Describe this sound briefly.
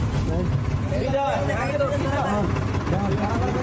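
Low, steady rumble of a running motor vehicle, with people talking over it.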